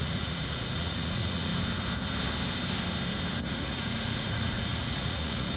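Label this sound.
hum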